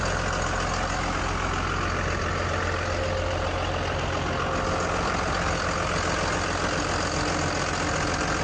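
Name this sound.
diesel engine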